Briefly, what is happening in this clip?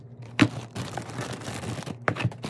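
Scattered crinkling, tearing and clicking handling noises.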